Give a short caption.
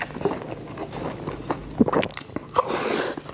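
Close-up wet chewing and lip-smacking of a person eating braised beef ribs and rice, with many irregular short smacks and clicks.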